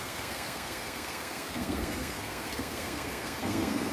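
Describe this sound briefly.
Heavy rain falling steadily.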